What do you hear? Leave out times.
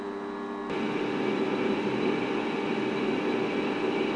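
Optimum D180x300 Vario mini metal lathe running at a steady speed, its motor and drive giving a constant hum of several pitches.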